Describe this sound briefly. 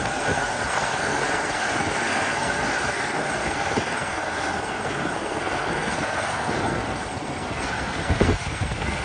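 A light single-engine helicopter with an enclosed tail rotor runs up on the ground: a steady turbine whine with rotor chop, growing louder.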